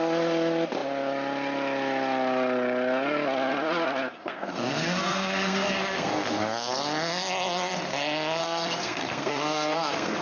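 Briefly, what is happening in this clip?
Hyundai i20 G4 rally car driven flat out on gravel stages, its engine revving hard through the gears so that the pitch climbs and drops with each shift and lift, over tyre and gravel noise.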